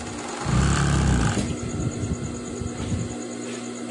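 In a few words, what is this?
sewing machine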